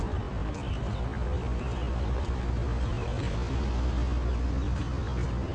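Outdoor street ambience while walking along a paved path: a steady low rumble with faint footstep-like ticks scattered through.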